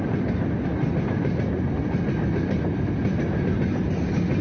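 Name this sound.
freight train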